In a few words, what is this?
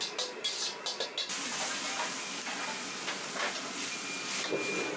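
frying pan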